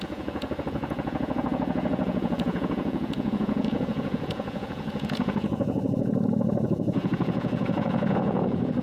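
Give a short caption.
Boeing Chinook tandem-rotor helicopter flying low overhead, its twin rotors making a fast, even beating.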